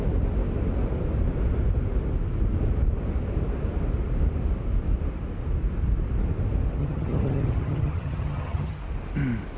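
Strong wind buffeting the microphone, a loud, steady low rumble that flutters with the gusts of a 25-knot wind.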